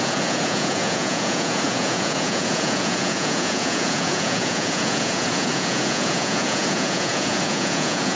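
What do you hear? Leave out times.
Waterfall pouring into its pool, a steady rush of falling water.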